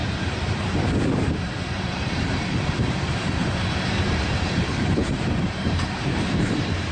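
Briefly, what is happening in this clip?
Coal train's open-top coal cars rolling past, their steel wheels running steadily over the rails.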